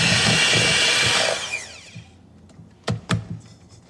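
Electric hand mixer beating thick batter in a stainless steel bowl. It runs for about a second and a half, then winds down and stops, and a couple of light knocks follow near the end.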